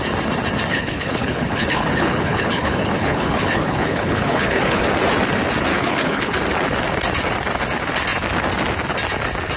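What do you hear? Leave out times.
Railroad speeder running along narrow gauge track: its engine and steel wheels on the rails make a steady running noise with faint clicks.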